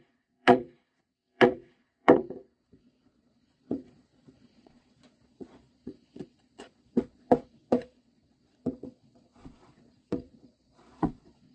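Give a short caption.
Axe chopping into timber: a steady series of sharp wooden chops.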